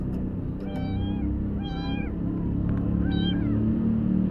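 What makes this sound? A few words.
kitten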